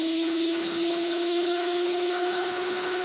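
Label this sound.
electric motor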